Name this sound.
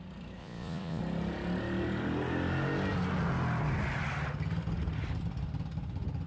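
ATV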